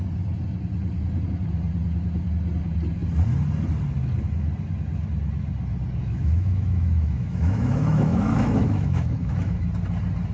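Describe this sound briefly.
Rock buggy's engine running under a steady engine drone.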